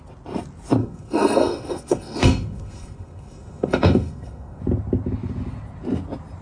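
Rusty steel head of an Alltrade roller-bearing splitting maul handled on a bench: a few hard clunks as it is set down and turned over, with scraping as it slides on the bench top. The loudest knock comes a little under two and a half seconds in, and softer rubbing follows near the end.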